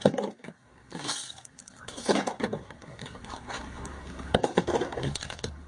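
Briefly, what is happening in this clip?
Small cardboard product boxes and plastic bottles being handled, moved and set down on a table: scattered taps, knocks and rustles of packaging.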